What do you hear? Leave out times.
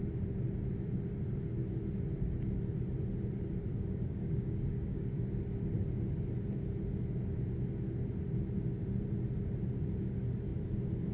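Airbus A319 taxiing, heard from inside the cabin: its IAE V2500 jet engines at low taxi power make a steady low rumble and hum.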